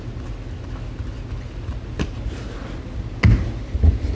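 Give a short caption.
Glossy chromium baseball trading cards being flipped and slid against each other by hand, with light scattered clicks.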